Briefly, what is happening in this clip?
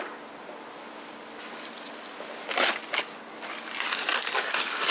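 Disposable lab gloves crinkling and snapping as they are pulled on, in several spells of rustling with sharp clicks between them.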